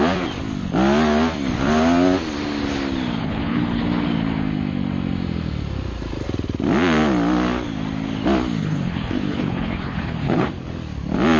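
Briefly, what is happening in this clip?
Yamaha YZ250F dirt bike's 250cc four-stroke single-cylinder engine, heard close from on board, revving up and down over and over as the rider accelerates, shifts and rolls off the throttle. The pitch climbs repeatedly and falls away sharply.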